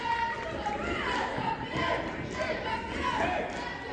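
Many voices of spectators and players talking over one another in a gymnasium during a stoppage in a basketball game, with no single voice standing out.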